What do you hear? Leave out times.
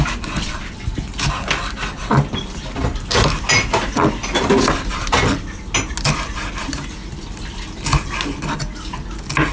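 Kitchen knife slicing red bell peppers on a wooden cutting board: irregular knocks of the blade on the board, some sharper and louder than others.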